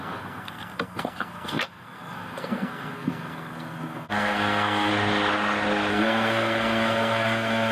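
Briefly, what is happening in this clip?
Wooden boards knocking and clattering as they are handled, with a few sharp knocks.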